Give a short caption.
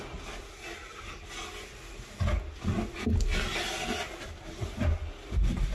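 Cloth wiping and rubbing down a surface sprayed with cleaner, with irregular light knocks and bumps as it is handled.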